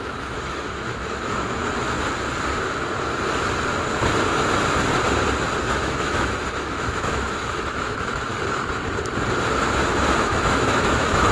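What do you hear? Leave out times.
Wind rushing over the microphone of a Bajaj Dominar 400 motorcycle riding at speed, with the bike's single-cylinder engine and tyre noise underneath.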